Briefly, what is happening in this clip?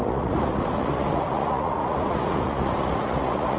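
Steady, loud rushing of wind over the microphone of an action camera on a tandem paraglider in flight.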